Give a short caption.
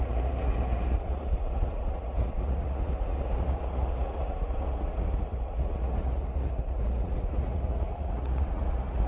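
BMW F700GS parallel-twin motorcycle riding at a steady speed: a constant engine drone under a heavy rush of wind noise on the microphone.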